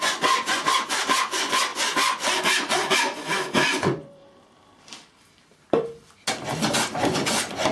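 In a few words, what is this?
hand saw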